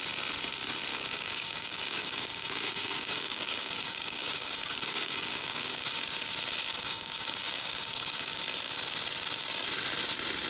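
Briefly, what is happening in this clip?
Welding arc crackling steadily while a root pass is laid into the gap of a butt joint in thick steel plate.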